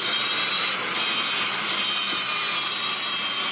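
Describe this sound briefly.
Mechanical workshop noise.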